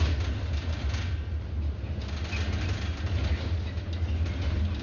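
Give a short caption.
Iveco Urbanway city bus heard from inside the passenger cabin while driving: a steady low rumble, with the drive note rising and falling again and again.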